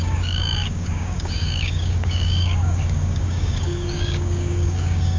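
Birds over the water calling repeatedly: short, arched, high-pitched calls, roughly one a second, over a steady low rumble.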